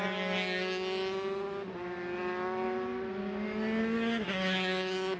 Stapleton Ln, Leicester, UK - British Superbikes 2004 ... 125 Qualifying ...
British Superbikes 2004 ... 125 qualifying ... Edwina's ... one point stereo mic to minidisk ...
17 July 2004, 09:30